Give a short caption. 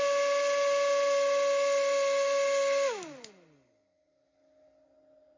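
Small high-speed DC drone motor with a plastic propeller, powered from a supercapacitor bank, whining at a high pitch as it is switched on and off.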